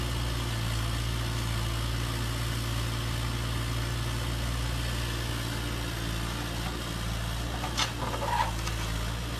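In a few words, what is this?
gravel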